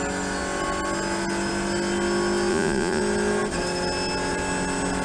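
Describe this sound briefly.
Audi RS3 LMS TCR race car's turbocharged four-cylinder engine at full throttle, heard from inside the cockpit, pulling up through the gears. The pitch climbs steadily and drops sharply at each of about five upshifts.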